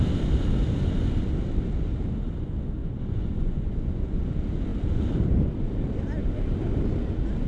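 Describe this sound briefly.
Wind buffeting the camera microphone during tandem paraglider flight.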